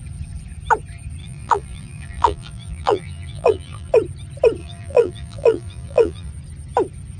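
Watercock calling: about a dozen short, hollow notes, each dropping in pitch, repeated roughly every half second, over a steady low hum.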